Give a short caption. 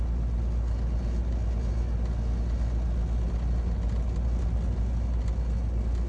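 Steady low rumble of a semi-truck's engine and tyre noise heard from inside the cab while cruising on the highway.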